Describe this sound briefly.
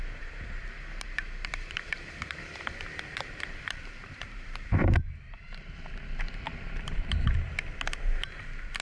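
Scooter ride in the rain: a steady hiss of wind and wet road.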